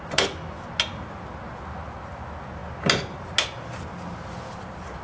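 Two pairs of sharp metal clinks, one pair under a second in and one about three seconds in, as a steel bolt is worked back through the rear trailing arm's bushing and mounting bracket on a 2002 Mitsubishi Lancer.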